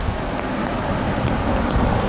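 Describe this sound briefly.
A car passing on a wet road.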